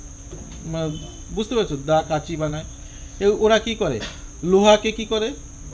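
A man talking in Bengali in short phrases, over a steady high-pitched whine in the background.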